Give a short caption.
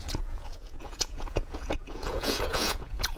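Close-miked eating: a person biting and chewing spicy sauce-coated skewered food with wet, sticky smacks and crunches.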